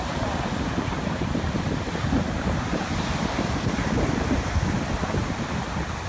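Small surf washing in and breaking at the shoreline, a steady rush of water, with wind buffeting the microphone and adding a low rumble.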